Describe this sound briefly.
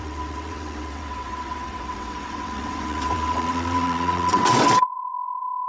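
A truck's engine runs with a steady low hum.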